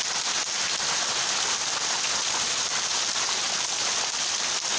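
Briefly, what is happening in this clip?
Heavy rain falling steadily in a downpour.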